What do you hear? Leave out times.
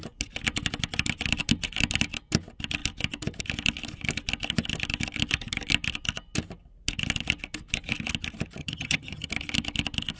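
Rapid, dense clicking and tapping in long runs, broken by a few brief pauses.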